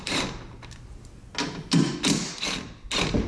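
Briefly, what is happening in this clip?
Cordless DeWalt impact running in several short bursts, hammering the 13 mm top strut-mount bolts loose on the front strut tower.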